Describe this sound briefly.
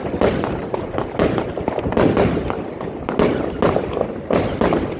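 Fireworks and firecrackers going off without letup.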